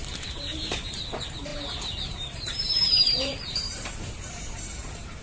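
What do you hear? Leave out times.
Chickens clucking in short low notes.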